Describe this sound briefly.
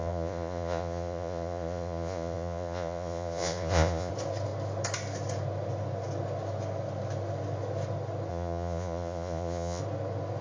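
Steady low hum of a kitchen appliance.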